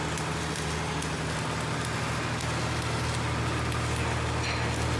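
Electric arc welding on a bulldozer's steel frame: the arc sizzles continuously with frequent sharp crackling pops. Under it runs a steady low engine hum.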